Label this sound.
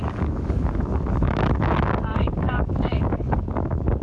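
wind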